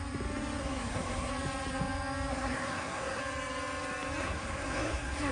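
Small quadcopter drone flying overhead, its propellers giving a steady whine. The pitch wavers up and down near the end as the rotors change speed.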